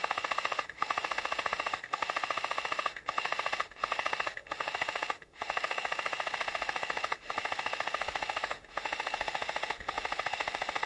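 AK-style airsoft rifle firing full-auto in about a dozen long bursts with short pauses between them: a fast, even clatter of shots with a steady whine over it.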